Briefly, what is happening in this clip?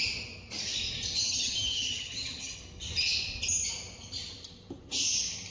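Small parrots squawking: repeated harsh, raspy calls in short bursts.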